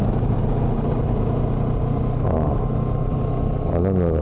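Motorcycle engine running steadily while riding, with a steady rush of wind and road noise.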